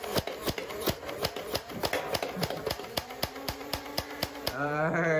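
Battery-powered automatic toy foam-dart blaster firing soft suction-cup darts in a rapid series of sharp mechanical clicks, about four a second, for roughly four and a half seconds. It is running on a half-charged battery. A faint steady motor hum sits under the later shots.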